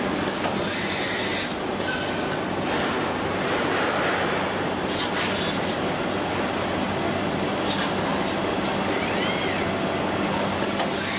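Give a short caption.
Steady machine noise from a six-axis robot cell cutting and finishing a car dashboard.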